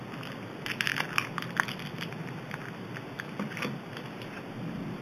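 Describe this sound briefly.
Foil wrapper of a QBB Baby Cheese portion crinkling faintly as it is peeled off the cheese.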